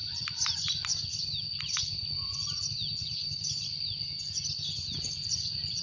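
Dense sparrow chirping: many short, falling chirps overlapping one another, over a steady high whine and a low rumble, with a few sharp clicks in the first two seconds.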